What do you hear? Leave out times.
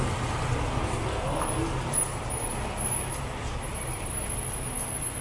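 Road traffic: vehicle engines running in a steady low rumble that slowly grows a little quieter.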